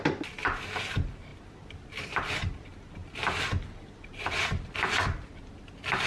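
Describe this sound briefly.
Chef's knife slicing through an onion onto a wooden cutting board.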